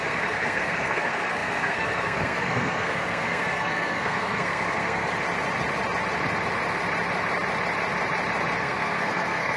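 Cummins turbodiesel in a 2011 Dodge Ram 2500, a 6.7-litre inline-six, idling steadily with no change in speed. It is running as a healthy engine should after a stock tune-up.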